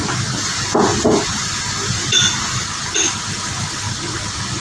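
Kitchen dishes and utensils handled off the stove: two soft knocks about a second in, then two sharp ringing clinks about a second apart. Underneath, a faint steady sizzle of onion and grated carrot frying in oil in the pan.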